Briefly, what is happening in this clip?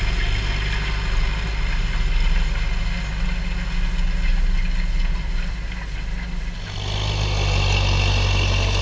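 John Deere 6120 tractor's diesel engine running steadily while pulling a three-furrow plough.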